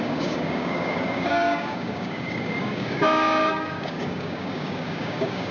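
Car horn tooting three times over a steady background of street traffic: a short toot a little under one and a half seconds in, a longer, louder one about halfway through, and another near the end.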